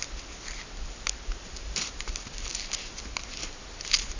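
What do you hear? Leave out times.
White-tailed deer stepping and nosing in the snow.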